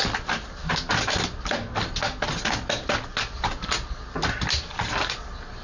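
A live grouper flopping on a tiled floor, its body and tail slapping the tiles and a metal drain grate in rapid, irregular smacks that thin out briefly past the middle.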